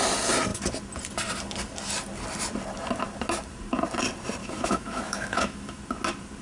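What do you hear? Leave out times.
Fingernails scratching steadily on a printed cardboard box.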